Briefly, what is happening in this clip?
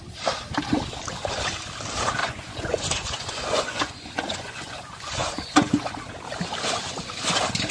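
Muddy water being bailed out of a shallow pool with an aluminium basin: repeated splashes of thrown water with sloshing and dripping between.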